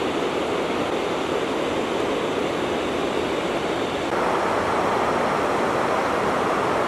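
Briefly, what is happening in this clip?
Steady rush of river water flowing over a stony riverbed, its tone shifting abruptly a few times between takes.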